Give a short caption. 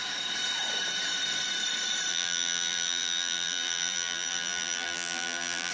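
Metal lathe running while a parting tool cuts a metal ring off the workpiece, with a steady high-pitched whine over the cutting noise.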